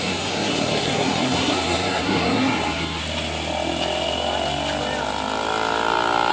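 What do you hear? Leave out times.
Diesel engine of a long cargo truck pulling hard up a steep hairpin, its note rising as it gathers speed.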